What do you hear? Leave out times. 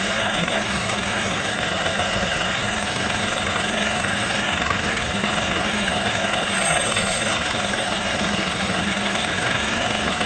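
Compact tractor's engine running steadily, driving a Sauerburger Wiesel side-mounted flail mulcher.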